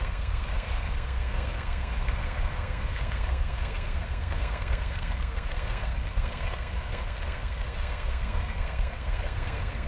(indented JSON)
{
  "date": "2011-05-25 11:18:00",
  "description": "Brussels, Jardin du Palais des Académies - The fountain.",
  "latitude": "50.84",
  "longitude": "4.37",
  "timezone": "Europe/Brussels"
}